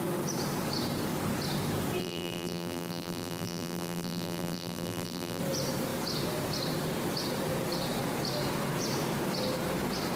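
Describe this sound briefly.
Urban ambience.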